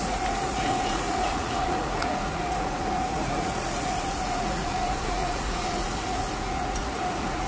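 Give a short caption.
Japanese level crossing warning bell ringing steadily at one pitch, over the rumble of a commuter train on the tracks.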